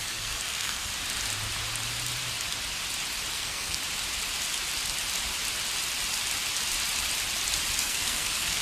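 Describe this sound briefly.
Steady rain falling on wet asphalt and roadside grass and trees, an even hiss.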